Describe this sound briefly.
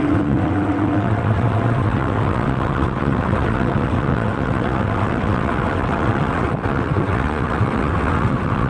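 Steady road noise from a moving vehicle driving through traffic.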